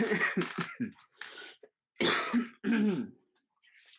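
A man coughing in several loud bursts and clearing his throat: a run of coughs in the first second, then two more about two and three seconds in.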